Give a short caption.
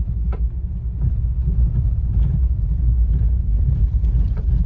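A vehicle driving: a steady low rumble with faint scattered small knocks and rattles.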